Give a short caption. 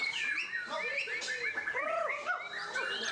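White-rumped shama singing a dense, continuous run of loud whistles and chattering phrases, with several songs overlapping at once.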